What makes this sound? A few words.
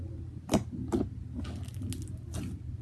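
slime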